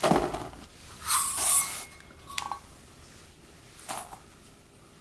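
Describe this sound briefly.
Dry ingredients poured from a metal measuring cup and a small glass dish into a glass mixing bowl: about four short clinks and rustles.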